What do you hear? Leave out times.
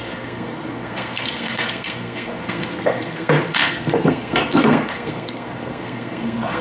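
Sharp metallic clicks and clacks of an FN 49 rifle's steel parts being handled and worked during disassembly, a dozen or so irregular knocks, some duller.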